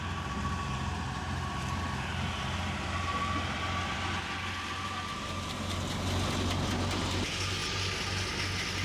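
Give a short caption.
Massey Ferguson 385 diesel tractor running steadily at work, driving a belt-powered wheat thresher, with a steady high whine over the engine's drone.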